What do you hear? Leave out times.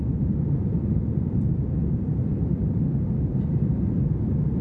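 Steady low drone inside an Airbus A320-214's cabin during the climb: its CFM56 turbofan engines and the airflow over the fuselage, with no change in pitch or level.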